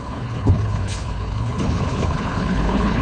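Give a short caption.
Diesel engine of a WhiteGMC Amrep automated side-loader garbage truck running as the truck pulls forward.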